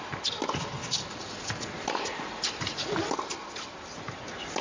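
A tennis point on a hard court: sharp pops of racket strikes and ball bounces at irregular intervals, with high, brief shoe squeaks, over a low steady hum of the arena crowd.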